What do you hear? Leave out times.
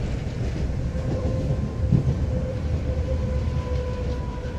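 An 81-740/741 Rusich metro train, heard from inside the car: a steady low rumble of wheels on rail with occasional clicks over rail joints.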